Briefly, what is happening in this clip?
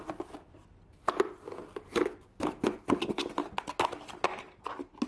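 Plastic toy spades chopping through logs of kinetic sand and hitting the bottom of a plastic sand tray.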